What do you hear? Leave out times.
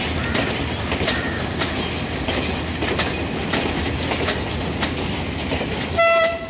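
Passenger train running along the rails, heard from on board: a steady rumble with regular wheel clicks over the rail joints.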